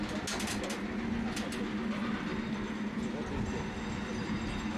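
Heritage diesel-hydraulic locomotive engine idling, a steady low hum, with a few sharp metallic clicks in the first two seconds.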